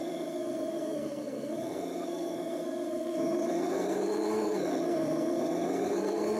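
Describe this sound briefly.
Simulated Land Rover V8 engine sound from an ESP32 RC sound controller, played through a small speaker.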